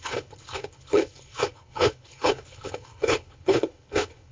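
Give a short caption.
Crushed clear ice being chewed close to the microphone.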